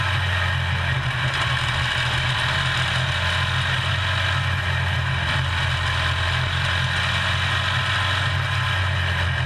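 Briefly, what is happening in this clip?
Onboard sound of a quarter midget race car's small engine running steadily at racing speed, with slight dips now and then as the throttle eases.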